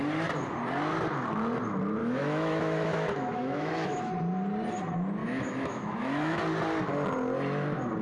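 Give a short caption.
BMW E36 drift car's engine revving up and down over and over, sometimes held briefly at the top, as it drifts in circles. The rear tyres squeal and hiss as they spin.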